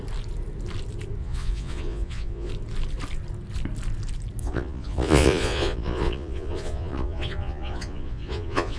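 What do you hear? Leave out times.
Fingers mixing rice and mutton curry by hand, close to the microphone: a steady run of small wet clicks.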